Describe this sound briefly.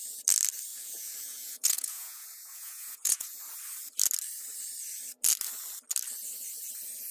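Aerosol can of Plasti Dip spraying onto EVA foam armour pieces.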